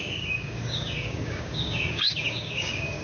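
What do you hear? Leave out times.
Sooty-headed bulbul (kutilang) calling.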